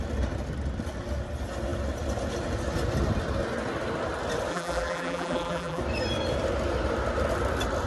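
B-class diesel-electric locomotive running steadily as it shunts wagons on the siding, with a continuous deep engine rumble.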